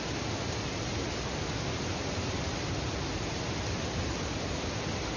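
Flooded waterfall: a loud, steady rush of muddy floodwater plunging down a rock face, cutting in abruptly just after the start.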